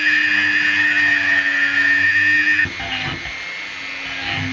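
Handheld rotary tool running at a steady high whine while grinding out the plastic bearing seat of a belt sander's housing to enlarge it for a shim sleeve. The whine stops abruptly about three seconds in, leaving a quieter, lower whir.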